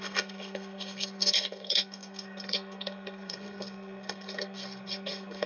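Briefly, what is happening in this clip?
Chef's knife on a wooden cutting board. Scattered sharp knocks and scrapes come as green hot peppers are slit open and seeded.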